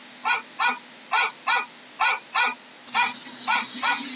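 Dog barking over and over in quick, sharp barks, mostly in pairs, two or three a second, with a hiss rising behind them in the second half.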